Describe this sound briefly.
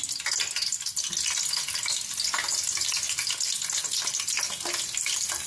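Whole green chillies and dried red chillies frying in hot cooking oil in a pan: a steady sizzle full of fine crackles.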